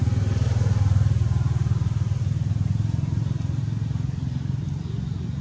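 A vehicle engine running, heard as a steady low hum that swells about a second in and then slowly fades, as if passing by.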